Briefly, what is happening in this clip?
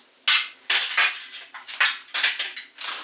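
Thin 3D-printed plastic wing and spar parts handled and set down on a table.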